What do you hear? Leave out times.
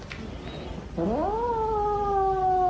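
Cat fight.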